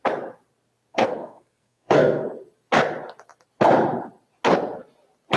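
Hands and arms slapping against the body in a Pigua (Piguazhang) arm-swinging exercise. There are seven sharp slaps in an even rhythm, a little faster than one a second, each with a short room echo.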